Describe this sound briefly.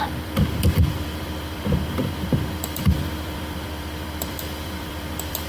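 Computer mouse clicking.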